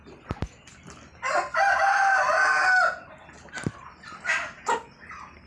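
A rooster crows once, a steady call lasting about a second and a half, among shorter clucks from a flock of white broiler chickens. A sharp click comes shortly before the crow and another shortly after it.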